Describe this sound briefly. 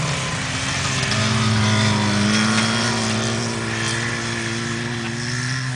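Two-stroke engines of Trabant race cars revving hard on a snowy track, their buzzing pitch rising and falling with the throttle.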